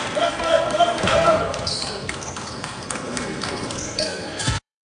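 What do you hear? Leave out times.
Basketball game play in a gym: a ball bouncing on the hardwood court and sneakers squeaking, over the voices of players and spectators.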